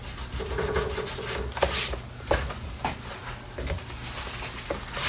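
Paper towel rubbing and wiping across a vinyl door panel, faint, with a few light ticks from hands and the wad touching the panel.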